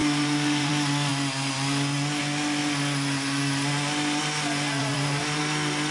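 Ching Yee CY50-TH48 mini garden tiller, its 48.6cc engine running steadily at working speed while its rotary tines churn through garden soil.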